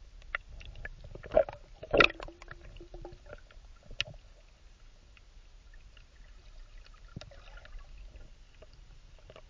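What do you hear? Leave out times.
Underwater sound picked up by an action camera held below the surface.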